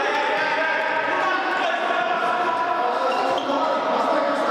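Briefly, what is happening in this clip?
Futsal ball being kicked and thudding on a hard sports-hall floor, with players calling out to each other, all echoing in a large gym.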